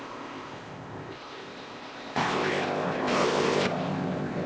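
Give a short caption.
Pre-war sports racing cars, including a 1936 Lagonda LG45, running at racing speed with engines revving, the pitch rising and falling as they accelerate past.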